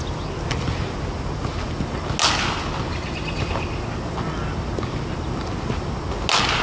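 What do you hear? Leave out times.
Softball bat hitting fastpitch softballs in batting practice.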